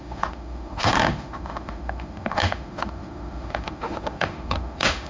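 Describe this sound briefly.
The silicone bubbles of a simple dimple fidget toy being pushed in by a finger, each giving a sharp pop-click, a satisfying sound. The clicks come irregularly, about ten of them.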